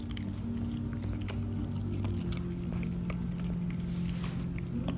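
Golden retriever puppy gnawing a rolled rawhide (cow-skin) chew: faint, irregular clicks and crunches of teeth working the hide.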